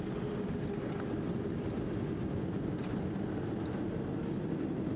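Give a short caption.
Cabin noise of a Boeing 737-300 landing and rolling out, heard over the wing: the CFM56 engines and airflow make a loud steady rumble.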